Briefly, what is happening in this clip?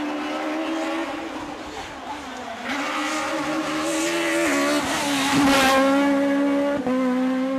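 Peugeot 306 Maxi rally car's four-cylinder engine at high revs, pitch stepping up and down through quick gear changes.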